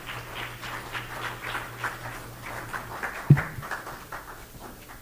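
Audience applauding, dying away near the end, with one sharp thump about three and a half seconds in.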